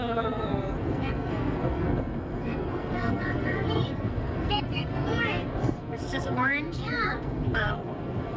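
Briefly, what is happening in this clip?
Steady road and engine rumble inside a moving car's cabin.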